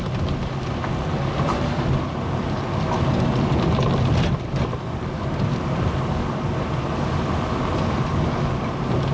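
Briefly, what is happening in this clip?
Car driving over a rough concrete-slab road, heard from inside the cabin: a steady low rumble of tyres and engine with frequent knocks and jolts from the uneven surface.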